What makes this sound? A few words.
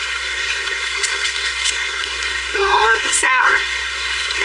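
hiss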